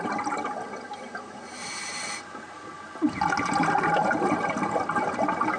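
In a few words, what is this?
diver bubbles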